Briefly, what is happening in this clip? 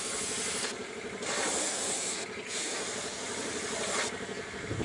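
Gravity-feed compressed-air spray gun hissing as it sprays yellow paint.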